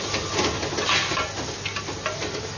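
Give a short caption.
Freshly added sliced onions sizzling in hot coconut oil, stirred with a spatula that scrapes and knocks against the nonstick pot.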